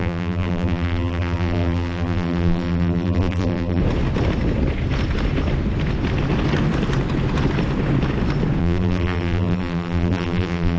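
Wind buffeting the microphone of a moving mountain bike, over a constant deep rumble from the tyres on a dirt road, with frequent small rattles and knocks from the bike.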